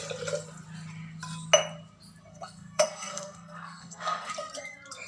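Ladle stirring tomato masala in an aluminium pressure cooker, scraping against the pot, with three sharp metal-on-metal clinks.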